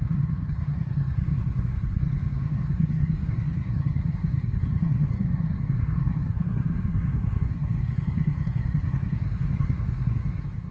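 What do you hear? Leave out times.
2018 Triumph Thruxton 1200R's 1200cc parallel-twin engine idling steadily through aftermarket Vance & Hines exhaust pipes.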